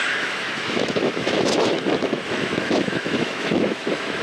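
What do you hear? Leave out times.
Boeing 777-200LR's GE90 turbofan engines running as the airliner is pushed back for engine start: a steady jet roar.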